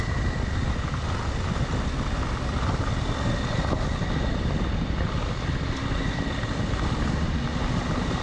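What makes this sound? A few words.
motorcycle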